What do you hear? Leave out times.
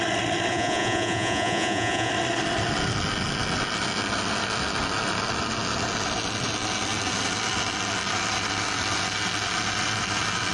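Steady mechanical hum of an engine or pump heard through the water, carrying a few held tones.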